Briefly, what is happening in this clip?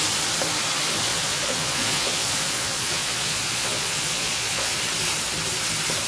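Vegetables and beef stir-frying in a hot pan: a steady sizzle with a spatula stirring.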